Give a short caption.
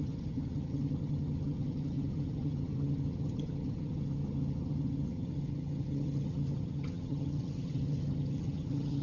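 Single-car diesel railcar heard from inside the cabin, its engine running with a steady low drone as the train pulls out of a station and gathers speed.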